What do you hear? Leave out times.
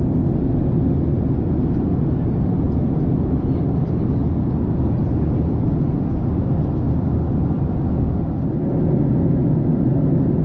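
Steady engine and airflow drone inside the economy cabin of a Boeing 767-300ER at cruise, deep and even.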